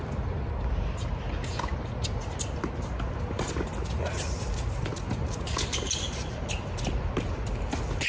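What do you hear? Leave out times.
Tennis balls struck by rackets and bouncing on a hard court during doubles rallies: short sharp pops at irregular intervals over a steady low rumble, with brief faint voices now and then.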